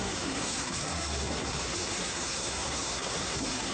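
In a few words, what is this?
steam train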